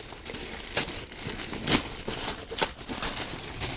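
Plastic courier mailer bag crinkling and rustling as hands work it open, with sharp crackles about one, two and three seconds in.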